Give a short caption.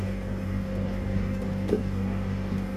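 A steady low hum, with a few short knocks.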